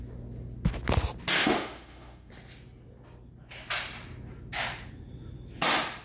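Toy foam-dart blaster being handled and fired: a handful of sharp clicks and snaps with quiet between them. The loudest come about one and a half seconds in and again near the end.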